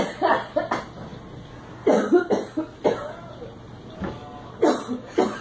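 A person laughing in short bursts, several times over with brief pauses between.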